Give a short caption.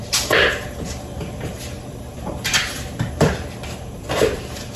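Knife cutting potatoes on a cutting board.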